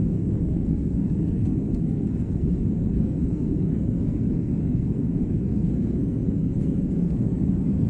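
Airliner jet engines and airflow heard from inside the cabin in flight: a steady low rumble.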